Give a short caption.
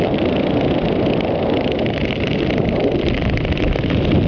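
Wind buffeting a GoPro's microphone during a parachute descent under an open canopy: a loud, steady low rumble and rush of air.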